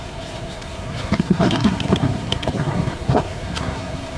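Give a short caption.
Hard plastic parts of a transforming robot action figure clicking and rubbing as they are folded and pushed into tight peg joints.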